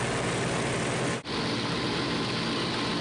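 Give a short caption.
Three nine-cylinder Pratt & Whitney radial engines of a 1929 Ford Tri-Motor droning steadily in cruise, heard from inside the cockpit.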